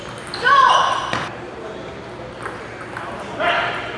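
Table tennis ball clicking off paddle and table in a doubles rally. A loud, short squeal comes about half a second in, and a briefer one near the end.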